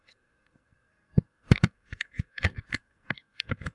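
Typing on a computer keyboard: a quick, irregular run of key clacks that starts about one and a half seconds in.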